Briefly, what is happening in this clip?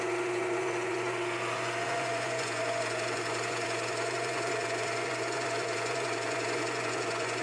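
Drill press running steadily with a 1 1/4-inch Forstner bit boring a hole through wood.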